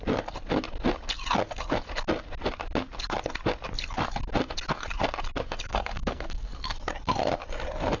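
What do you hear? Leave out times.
Close-miked crunching of pink-dyed freezer frost and hard ice being bitten and chewed: a dense, continuous run of rapid crisp crunches.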